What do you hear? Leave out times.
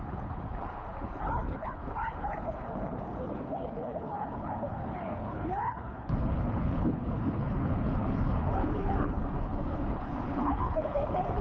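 Inner tube sliding down an enclosed waterslide: a steady rushing rumble of water and tube in the flume.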